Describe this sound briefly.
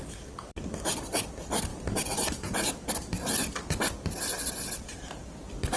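Graphite pencil scratching on sketchbook paper in runs of quick strokes broken by brief pauses, ruling straight lines along a plastic ruler.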